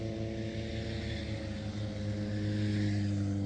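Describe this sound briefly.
Sport motorcycle engines ridden through hairpin bends, the engine pitch rising and falling as the riders roll off into the turn and accelerate out.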